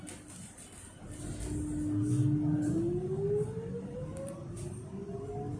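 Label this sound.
electric train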